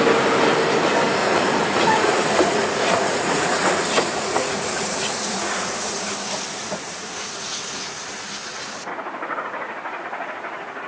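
NSW C38-class steam locomotive 3801 and its train passing on a curve: steam hissing and wheels clicking over rail joints, with a flange squeal dying out at the start and the sound fading as the train draws away. About nine seconds in, the sound cuts abruptly to a quieter, duller, distant train.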